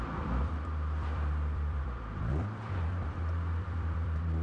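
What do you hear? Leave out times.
Honda CR-Z Mugen RZ's 1.5-litre four-cylinder engine pulling at low revs, heard from inside the cabin over tyre and road noise.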